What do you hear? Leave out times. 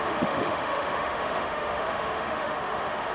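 Class 91 electric locomotive moving slowly out of the station under power, with a steady running hum and a faint tone that fades away.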